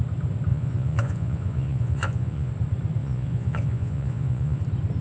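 Three short high chirps, spaced about a second or so apart, over a steady low rumble of outdoor background noise.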